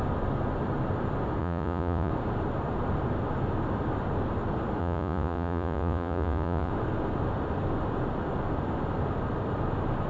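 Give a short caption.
Steady in-flight cockpit noise of a Cessna Citation 501: its twin turbofan engines running and air rushing past, even and unchanging throughout.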